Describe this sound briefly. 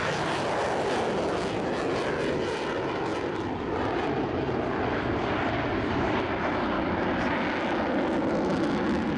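Royal Netherlands Air Force F-16 fighter jet's turbofan engine running at high power as the jet climbs steeply away. It is a loud, steady rushing jet noise, with a tone that slowly falls in pitch.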